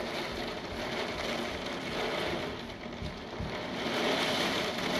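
Rain and gusting wind making a steady rushing noise that swells louder about three and a half seconds in.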